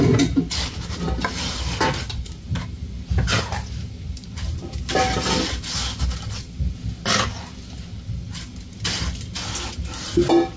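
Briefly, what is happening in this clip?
Metal pots, pans and utensils being handled, with irregular clinks, knocks and scrapes.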